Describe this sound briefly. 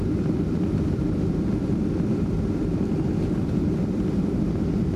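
Cabin noise of a Boeing 737-300 rolling on the ground after landing: a loud, steady rumble from its CFM56-3 engines and the wheels.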